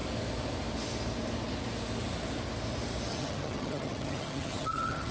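A steady low mechanical drone, like a running machine, with a single short squeak about four and a half seconds in.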